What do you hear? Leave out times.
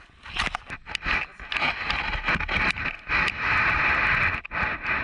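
Handling noise on a GoPro action camera held low against concrete: many knocks, clicks and scraping.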